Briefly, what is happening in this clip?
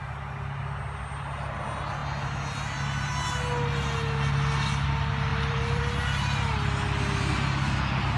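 Wraith Micro RC plane's motor and propeller whining as it flies past.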